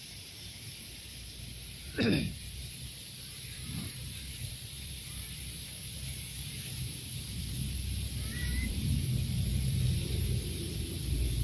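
Steady hiss of a thin dry-season waterfall splashing down a rock face into a shallow pool, growing a little louder and fuller near the end. A short shout cuts in about two seconds in.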